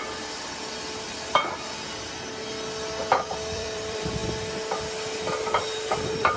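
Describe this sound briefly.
Factory-floor machinery: a steady machine hum.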